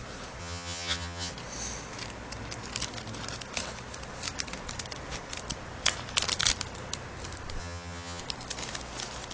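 Trading card packaging crinkling and rustling as cards are handled, with scattered light clicks and a louder crinkle about six seconds in.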